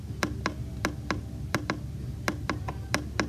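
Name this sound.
button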